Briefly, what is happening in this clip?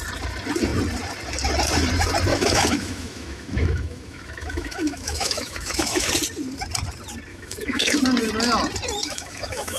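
A flock of domestic pigeons cooing over and over while feeding, with scattered sharp clicks among them.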